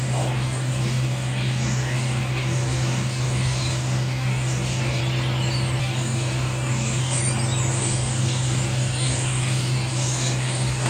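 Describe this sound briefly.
A steady low hum, with faint bird chirps in the background.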